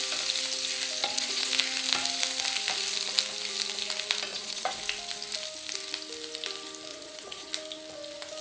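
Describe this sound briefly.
Green chillies, grated ginger, cumin and coriander seeds sizzling in hot oil in a nonstick pan as they are stirred with a wooden spatula, with scattered light clicks of the spatula on the pan.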